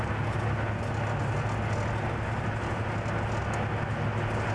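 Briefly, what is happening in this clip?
Cab-interior sound of a British Rail Class 55 Deltic diesel locomotive under way: the steady low drone of its Napier Deltic two-stroke diesel engines with the running noise of the train, holding one even level throughout.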